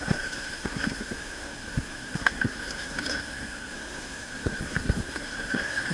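Small waves lapping and knocking irregularly against a sit-on-top kayak's plastic hull, with a faint steady high tone underneath.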